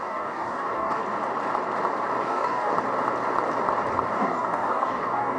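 Audience applauding steadily, swelling slightly at first and easing a little near the end.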